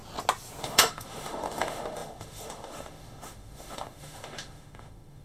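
Hands handling a keyboard stand leg and its 3D-printed caster adapter: a few sharp clicks and knocks, the loudest about a second in, with rubbing and fumbling between them.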